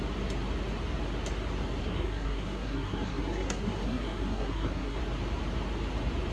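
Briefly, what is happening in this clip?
Steady running rumble and hiss of a moving electric train heard from inside the carriage, with a few short sharp ticks scattered through it.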